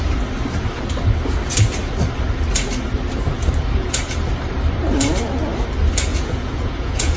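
Scattered light clicks and taps of puppies' claws on a hardwood floor and a plastic slide as they play, irregular and a second or so apart, over a low steady hum.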